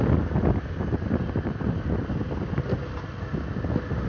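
Motorcycle engine running as the bike rides along at low speed, with wind buffeting the microphone.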